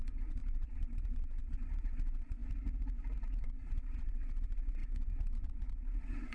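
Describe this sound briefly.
Wind buffeting the microphone of a camera fixed on a sailing catamaran, with water rushing along the hulls: a steady, loud rumble. A higher hum rises and fades several times.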